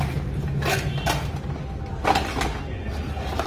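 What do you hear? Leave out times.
Small cardboard box handled and opened by hand: several scattered rustles, scrapes and light knocks of cardboard, over a steady low hum.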